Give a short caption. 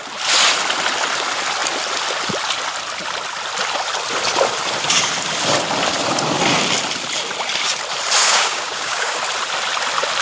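Water splashing and churning as a dense school of fish thrashes at the surface.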